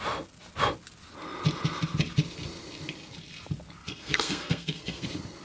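Two short breaths, then a run of faint, irregular light knocks and rustling from handling the soldering iron and solder wire on the workbench mat.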